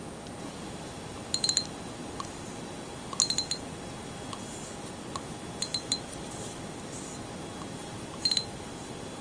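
Daiwa Silver 1300C spinning reel's spool and front drag knob being worked by hand: small, sharp metallic clicks in about five short clusters, a second or two apart.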